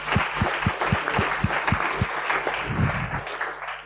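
An audience applauding, with a run of sharp, evenly spaced claps close to the microphone, about four a second, through the first half; the applause dies away near the end.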